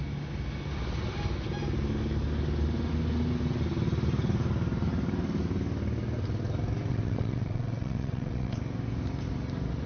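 Steady roadside traffic with motorcycle engines running close by, a continuous low rumble.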